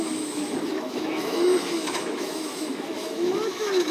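Local electric train running along the track, heard from inside behind the driver's cab: a steady running rumble and hiss with a few light clicks from the wheels over the rails.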